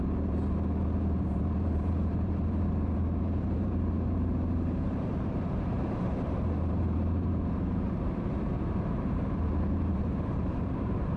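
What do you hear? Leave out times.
Car cabin noise at motorway speed: a steady low rumble of tyres and engine heard from inside the car.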